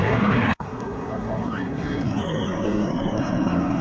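Yak-52 radial engines and propellers of a formation flypast, loud at first and cut off abruptly just under a second in. After that, more distant aircraft engine hum slowly grows, with a thin high whistle held for about two seconds near the end.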